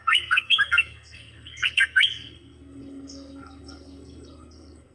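Bulbul calls: a quick run of about five sharp, clipped notes, then two more about two seconds in. These are lure calls meant to draw in wild bulbuls.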